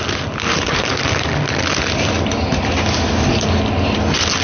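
Plastic snack bags crinkling and rustling as a hand rummages through a box of packaged chips and pretzels, in uneven crackles with a louder rustle near the end.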